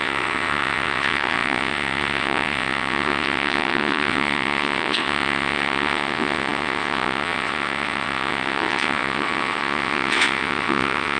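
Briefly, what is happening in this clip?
Kobelco crawler excavator's diesel engine running steadily as it digs out a riverbed, with scattered knocks and clanks from the work.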